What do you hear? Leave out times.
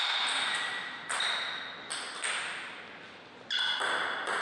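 Table tennis ball in play.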